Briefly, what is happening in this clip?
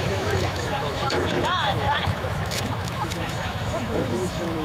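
Distant voices calling out across an open field.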